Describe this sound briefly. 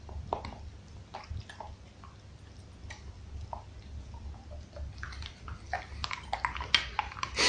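A dog gnawing on a bone: scattered, irregular clicks of teeth on the bone.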